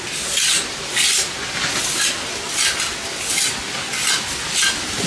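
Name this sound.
scraping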